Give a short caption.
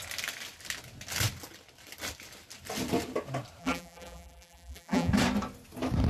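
Kitchen handling sounds: a plastic food packet crinkling, dry grains pattering into a metal bowl, and scattered clinks and knocks of pots and utensils.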